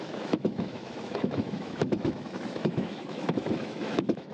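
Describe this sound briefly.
Alpine slide sled running down its trough.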